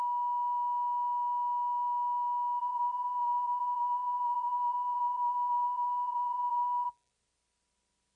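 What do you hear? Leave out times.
Steady 1 kHz line-up tone: the reference test tone laid down with colour bars at the head of a videotape. It is one unwavering pitch that switches on and off abruptly.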